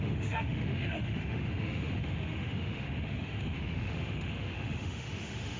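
Steady wind blowing across the microphone over the wash of choppy shallow sea water.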